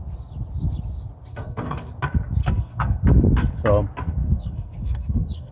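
A few sharp knocks and rattles from handling at the offset smoker, the loudest about three seconds in, with faint bird chirps in the background.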